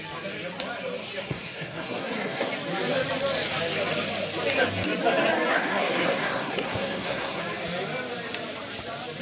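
Cuttlefish meatballs sizzling in a frying pan as they are stirred on the hob. The sizzle grows louder from about two and a half seconds in, over background voices.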